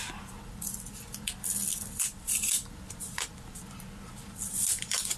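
Plastic wrapping crinkling in short, scattered crackles as fingers pick at it, working to peel it off a new device; the loudest crackle comes about five seconds in.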